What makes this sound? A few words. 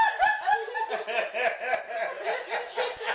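laughter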